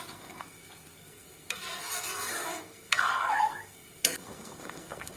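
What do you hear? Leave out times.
A ladle stirring and scraping through pork curry in a metal kadai, in four separate strokes with sizzling from the hot pan.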